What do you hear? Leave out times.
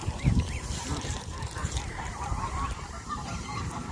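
Canada geese calling softly among the flock, a few short calls scattered through.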